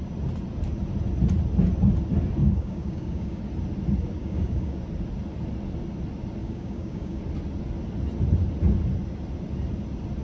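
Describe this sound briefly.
GO Transit commuter train rolling along the track, heard from inside the coach as a steady low rumble.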